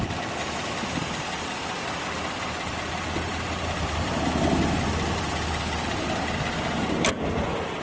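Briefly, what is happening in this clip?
Hyundai Santa Fe's 3.3-litre GDi V6 idling with a steady low hum.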